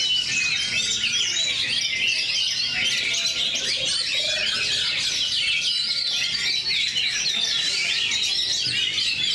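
Many caged oriental magpie-robins (kacer) singing at once in competition: a dense, continuous chorus of overlapping whistled and chattering phrases.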